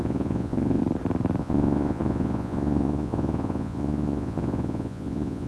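Tabby kitten purring steadily and close up, a low buzzing purr that swells and eases about once a second.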